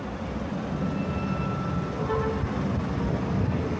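A motor vehicle passing at low speed through a street, its low rumble swelling for a few seconds, with a faint brief high squeal about a second in.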